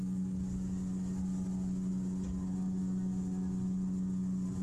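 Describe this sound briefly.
Evinrude E-TEC 115 two-stroke outboard running at a steady high cruising speed, a loud even drone that holds one pitch throughout, over a rough rush of wind and water.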